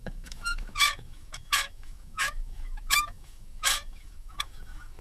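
A small picture frame swung back and forth, squeaking in a regular rhythm about every three-quarters of a second. It sounds like an old rusty playground swing set.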